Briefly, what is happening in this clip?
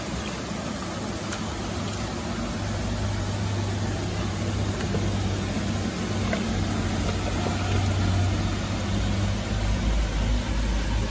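River water running and trickling.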